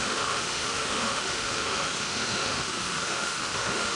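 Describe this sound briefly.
Race boat's engine running steadily at high revs under way, heard from on board.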